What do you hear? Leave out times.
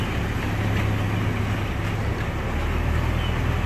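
Miniature park train running along its track.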